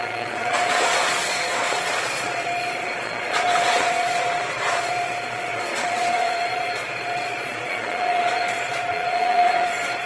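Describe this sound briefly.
Stick vacuum cleaner running on a rug, with a steady motor whine over the airflow noise. The head is pushed and pulled back and forth, and the noise swells briefly a few times.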